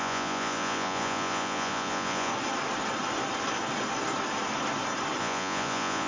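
Metal lathe running, with a steady even hum and faint whine from its motor and spinning chuck.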